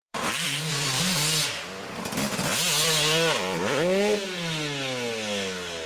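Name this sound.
dirt bike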